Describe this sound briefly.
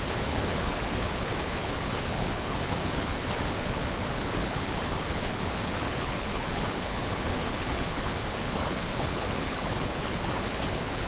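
Steady hiss of TV static (white noise), even and unchanging, brightest in the high end.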